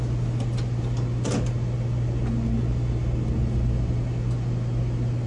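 A motorhome's engine idling with a steady low hum, as it sits ready to pull away. A single sharp knock sounds about one and a half seconds in.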